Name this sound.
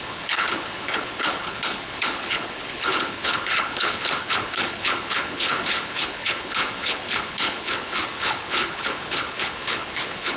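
spindle nut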